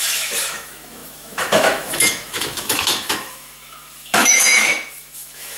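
A ceramic mug is lifted out of a dishwasher's wire rack and the water caught in its upturned base is tipped out, with clinks of china and rattles of the rack. About four seconds in comes a louder, ringing knock of the mug being handled or set down.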